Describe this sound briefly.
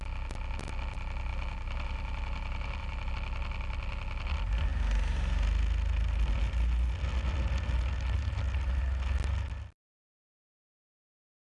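Snowmobile engine running steadily under way, heard from on board with a heavy low rumble.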